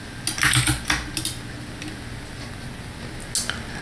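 Computer keyboard keys clicking as a long password is typed: a quick run of keystrokes in the first second and a half, then a single click near the end.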